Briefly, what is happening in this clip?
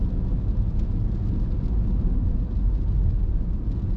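Steady low rumble of a car driving on a wet road, heard from inside the cabin: tyres on wet asphalt and the engine running at cruising speed, with no change in level.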